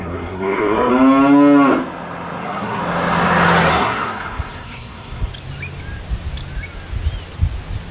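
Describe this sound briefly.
Cattle mooing.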